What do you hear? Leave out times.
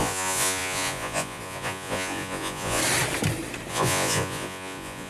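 Plastic dashboard trim being pried out of a 2020 Toyota Corolla by hand: retaining clips unsnapping in a string of sharp clicks and snaps over plastic rubbing and scraping as the center bezel and climate control panel come free.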